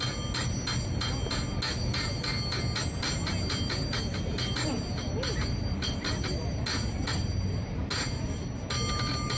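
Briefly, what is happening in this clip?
San Francisco cable car bell rung by pulling its overhead cord, in a fast, uneven rhythm of clangs with short pauses between runs of strikes.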